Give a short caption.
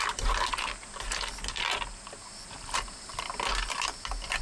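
Wooden chopsticks stirring noodles in a stainless steel cup of water, with repeated small clinks and scrapes against the metal, some in quick clusters.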